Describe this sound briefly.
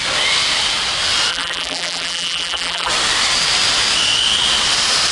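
Vintage electric 1/10 off-road RC buggies running on an indoor track.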